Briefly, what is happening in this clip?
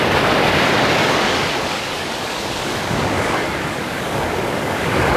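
Sea waves breaking and washing over a rocky shore.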